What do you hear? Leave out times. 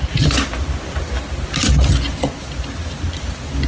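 Coton de Tulear puppies' claws scratching and clicking against the front panel of their pen as they paw at it, in scattered light clicks and scrapes.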